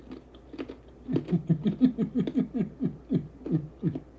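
A woman chewing meat, with small wet mouth clicks. In the middle comes a quick run of short closed-mouth "mm-mm-mm" hums of relish, each dropping in pitch, about five a second.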